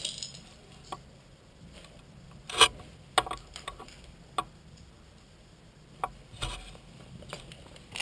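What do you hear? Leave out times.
Footsteps crunching and scuffing on concrete rubble and gravel in short bursts as someone moves.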